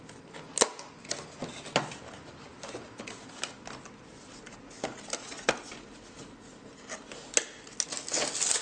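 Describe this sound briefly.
Cardboard toy box with a clear plastic window being handled and opened: scattered clicks and taps, with several bursts of crinkling and scraping as the packaging is pulled apart.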